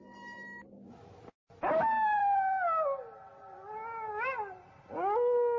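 Wolf howling: two long howls that each slide slowly down in pitch, the second starting about five seconds in. A brief faint high ringing tone comes before them.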